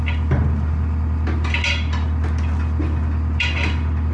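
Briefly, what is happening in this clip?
Scattered sharp metal clinks and taps, about seven in all at irregular intervals, as bolts and hand tools are handled during assembly of a skid-loader power broom, over a steady low hum.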